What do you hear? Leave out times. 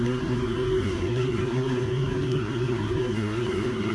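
Votec V252 aerobatic plane's piston engine and propeller droning steadily, heard inside the cockpit.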